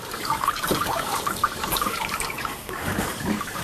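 Whey trickling and dripping into a wooden tub as sour-milk curd wrapped in a cheese cloth is pressed out by hand, with faint irregular ticks of handling.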